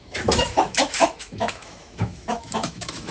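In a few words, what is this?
chicken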